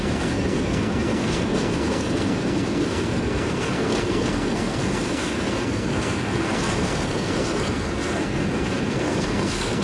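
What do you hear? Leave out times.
Empty ethanol tank cars of a freight train rolling past: a steady rumble of steel wheels on the rails with a clickety-clack of wheel sets over rail joints.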